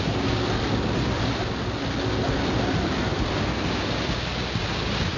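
Steady rush of water and wind from a boat under way at speed, with a faint low engine drone underneath.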